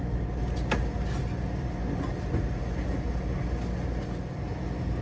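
Steady low machine hum with a few light clicks, the loudest just after the start and another under a second in, as the filled plastic cup is lifted off the bottom-fill beer dispenser.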